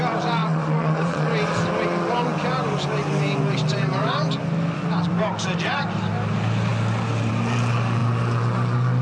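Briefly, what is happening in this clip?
A pack of banger-racing cars running hard around the track, their engines rising and falling in pitch as they accelerate and lift. A few sharp knocks are heard, typical of cars making contact.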